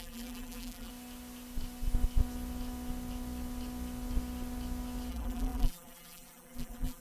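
Steady electrical hum. About one and a half seconds in, low thumps and knocks begin, close to the microphone, and a few more come near the end.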